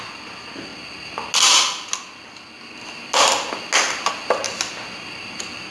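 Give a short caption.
Thin plastic bottle pieces being handled and bent, giving a string of sharp cracks and pops.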